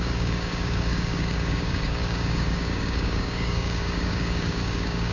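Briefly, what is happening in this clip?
Small engine of a walk-behind mini tiller (cultivator) idling steadily.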